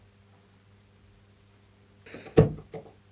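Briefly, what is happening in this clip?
Handling sounds from a steel trowel with a wooden handle and metal ferrule.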